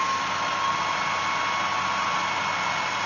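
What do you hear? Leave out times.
Electric hair dryers run steadily as the load on a circuit breaker under overcurrent test.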